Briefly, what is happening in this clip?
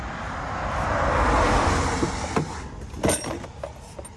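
Road traffic over a steady low engine rumble, with a vehicle passing that swells up and fades away.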